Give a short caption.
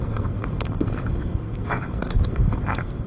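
Irregular small clicks, taps and crackles close to the microphone.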